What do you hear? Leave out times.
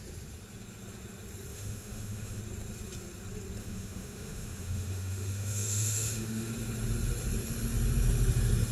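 DB class 648 (Alstom Coradia LINT 41) diesel multiple unit pulling away.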